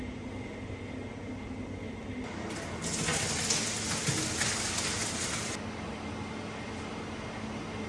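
A wet onion mixture and its liquid poured from a large metal pan into a big stainless steel stock pot, splashing and pattering from about two and a half seconds in until just before six seconds, over a steady kitchen hum.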